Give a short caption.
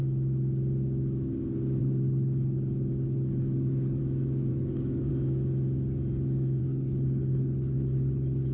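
Beechcraft F33A Bonanza's six-cylinder Continental IO-520 engine and propeller going to takeoff power for the takeoff roll, heard in the cockpit.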